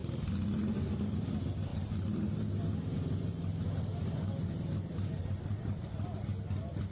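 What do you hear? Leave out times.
Small Honda motorcycle engine running close by, idling steadily with small changes in revs.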